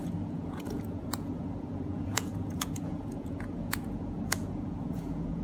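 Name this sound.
remote control button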